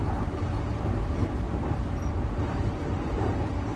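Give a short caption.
Interior running noise of a JR East E531-series electric multiple unit at speed: a steady rumble of wheels on rail with an even, unchanging motor hum.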